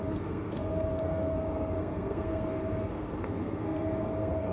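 Steady low mechanical drone of a towboat's running machinery, with a thin steady whine that drops out twice. Faint scrapes of a wooden spoon stirring beans in a glass baking dish come through it.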